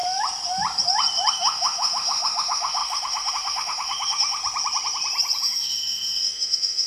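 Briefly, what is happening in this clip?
A rainforest bird calling.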